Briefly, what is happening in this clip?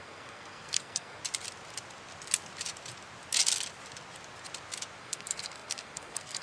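Camping tent being packed up by hand: nylon rustling and a run of short, sharp clicks and clacks from the tent parts being handled.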